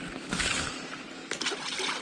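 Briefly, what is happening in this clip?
Wind and handling rustle on a chest-mounted camera's microphone.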